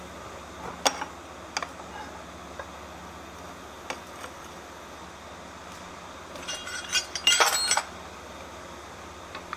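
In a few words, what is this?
fly press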